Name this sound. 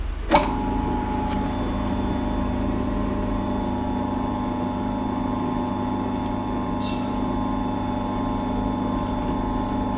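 mixer motor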